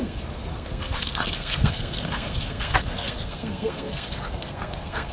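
Dogs at play: a short whine rising and falling in pitch just after the start, and a softer one about three and a half seconds in, with scattered faint clicks and scuffs.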